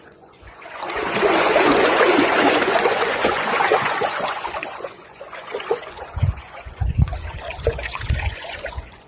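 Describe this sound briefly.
Small waves washing in over a pebble and rock shore and draining back, swelling and fading in about four surges.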